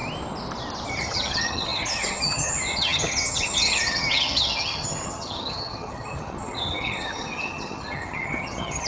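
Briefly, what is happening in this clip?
Woodland birdsong chorus: many songbirds singing at once, with overlapping high chirps and rapid trills.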